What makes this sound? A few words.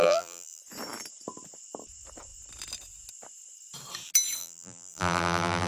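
toy motor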